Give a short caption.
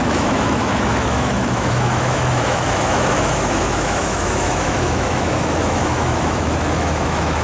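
Steady city-street traffic noise: the hum of cars and buses going by on the road.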